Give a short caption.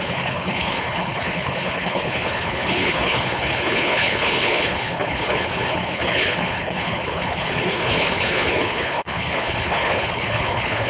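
Passenger train running along the track, heard from on board: a steady rolling rumble and hiss of wheels on rail with a few light clicks.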